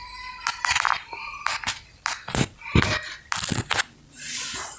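A metal spoon knocking and scraping against a stainless steel bowl as dry gram flour and spices are stirred: a string of irregular sharp clinks, then a soft rustling scrape near the end.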